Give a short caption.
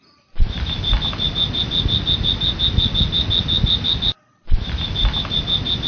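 Steady high-pitched insect trill over low rumbling noise, looped as a short clip.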